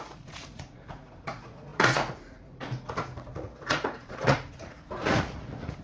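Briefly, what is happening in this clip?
Hands opening a cardboard trading-card box and handling a foil card pack: intermittent rustling, scraping and crinkling.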